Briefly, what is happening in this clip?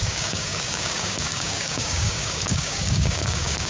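Steady rain falling on leaves, with many separate drops ticking sharply.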